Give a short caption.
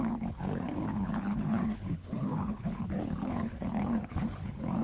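A lion and a tiger fighting, roaring and growling at each other loudly and continuously, the calls overlapping one after another.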